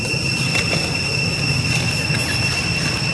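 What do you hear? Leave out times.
Insects chirring in one steady, unbroken high-pitched drone.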